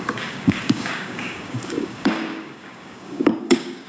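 A few sharp clicks over low room noise in a hard-walled hall: one loud click a little past two seconds in, then two more close together about three and a half seconds in, with smaller taps between.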